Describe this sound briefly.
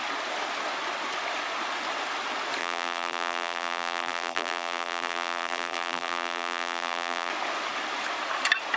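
Shallow, muddy river running fast over rocks: a steady rush of water.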